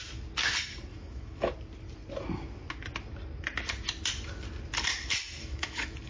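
Glock 43 pistol being worked by hand: a string of irregular sharp clicks and clacks of its polymer frame and steel slide knocking and snapping together, two of the loudest close together about five seconds in.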